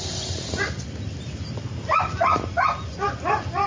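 A beagle giving a quick series of short, high yips, about eight in under two seconds, starting about halfway through, after a single yip near the start.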